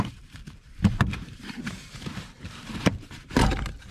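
Plastic kick-panel trim being pulled and popped off its clips: a series of snaps and knocks with handling rustle, the loudest a thump about three and a half seconds in.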